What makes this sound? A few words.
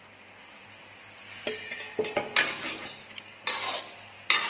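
wok stirring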